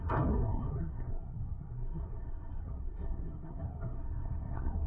Abandoned farm complex from soviet "kolchoz" times. Some fence gates recorded with a pair of contact mics and geophone